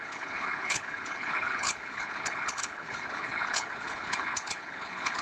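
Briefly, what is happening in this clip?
Automatic band saw blade sharpening machine running.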